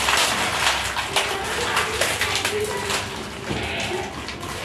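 Thin plastic snack wrappers crinkling and rustling as they are handled and opened, a dense run of small crisp crackles.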